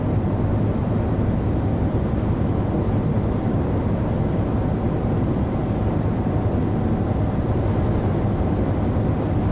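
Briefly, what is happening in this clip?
Semi-truck's engine and tyres droning steadily inside the cab at cruising speed: an even low hum with road noise, unchanging throughout.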